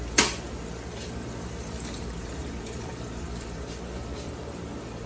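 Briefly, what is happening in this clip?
Water poured from a stainless-steel kettle into a hot frying pan of prawns and vegetables, over a steady low hum.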